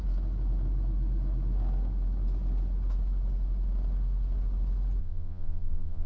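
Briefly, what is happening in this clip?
Semi truck driving at road speed: a steady low engine drone with road noise.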